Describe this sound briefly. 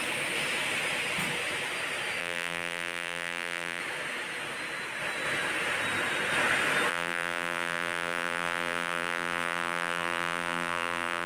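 Elumatec AKS 134 notching saw with its large circular blade running and notching an aluminium profile: a loud, steady hissing machine noise with a high whine.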